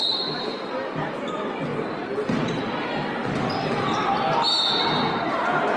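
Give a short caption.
Basketball game sound in a large gym: a basketball bouncing on the hardwood and crowd chatter.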